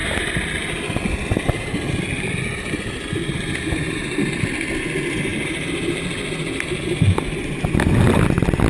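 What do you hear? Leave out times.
Underwater sound: a low rush of moving water with scattered sharp clicks.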